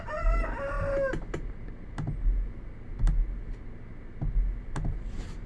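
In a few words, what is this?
call and clicks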